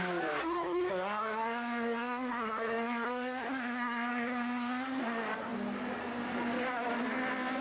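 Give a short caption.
Renault Clio Maxi Kit Car's rally engine running hard at high revs.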